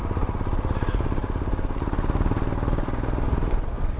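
Motorcycle engine running steadily under way, heard from the rider's seat, with a rapid even beat of firing pulses over a low rumble.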